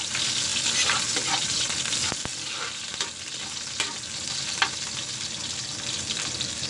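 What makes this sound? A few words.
frying food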